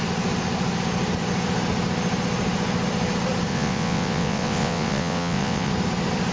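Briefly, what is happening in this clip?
A fire engine's motor running steadily at a working fire, a loud, even hum.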